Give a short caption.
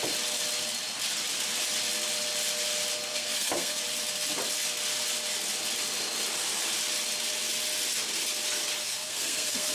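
Dirt Devil Power Reach multi-cyclonic bagless canister vacuum running steadily with a constant whine, its wand and floor tool worked over carpet. A few short, sharp knocks come through over the motor noise.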